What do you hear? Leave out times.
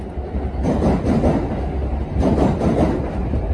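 Kawasaki R143 subway train passing close by.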